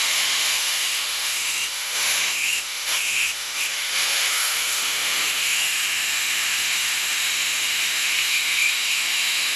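Angle grinder with a cut-off disc cutting through the metal tube of a scooter frame: a steady hiss of the disc in the metal, with a thin high whine over it that fades out about five and a half seconds in.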